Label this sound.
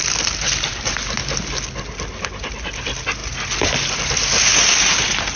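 rustling vegetation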